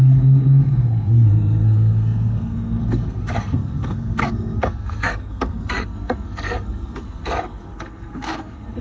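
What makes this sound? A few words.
skid steer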